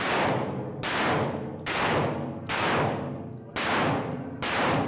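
Six pistol shots fired at a steady pace of about one a second, each one loud and echoing off the concrete walls of an indoor range.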